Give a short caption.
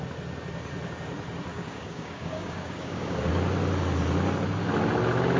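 Cars driving over a railroad grade crossing one after another, their engines rising in pitch as they pull away.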